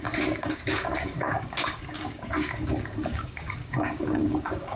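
French bulldog eating raw duck food: irregular wet chewing, smacking and lapping, mixed with short low grunting noises through its nose.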